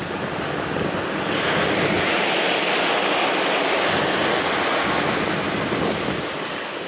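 Ocean surf breaking and washing up a sandy beach, a steady rush that swells about one and a half seconds in and eases off toward the end.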